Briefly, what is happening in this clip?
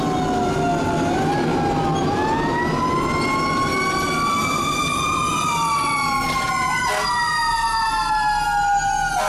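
Fire engine siren wailing, its pitch sweeping up and down over and over, heard from inside the fire engine's cab over the truck's engine and road rumble.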